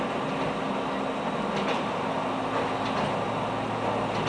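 Diesel railbus 630M-001 running, heard from inside the passenger car: a steady running noise with a low engine drone and a few faint clicks.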